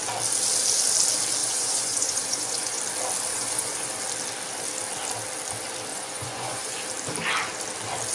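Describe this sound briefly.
Butter and oil sizzling in a hot nonstick frying pan.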